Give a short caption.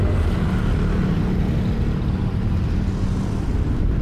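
Street traffic heard from a moving bicycle.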